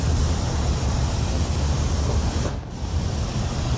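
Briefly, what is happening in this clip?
Airbrush spraying paint, a steady hiss of air and paint from the nozzle.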